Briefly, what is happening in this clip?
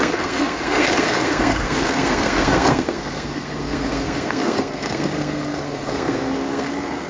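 Landxcape LX790 robotic lawn mower running, its motors driving it and its blade cutting through tall, wet grass and weeds, with a faint wavering motor whine over a steady rushing noise.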